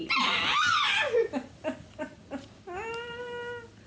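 A loud, high-pitched vocal squeal with laughter in the first second and a half, then a few short bursts of voice, then one long held vocal note near the end.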